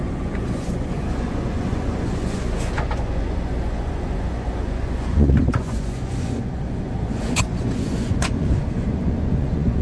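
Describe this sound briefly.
Kia Bongo truck's engine idling, heard inside the cab as a steady low rumble, with scattered clicks and knocks from the controls.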